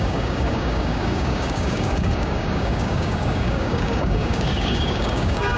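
Steady traffic rumble from vehicles at a kerbside pick-up lane. There is a single thump about three and a half seconds in, and a short, steady, high pitched tone near the end.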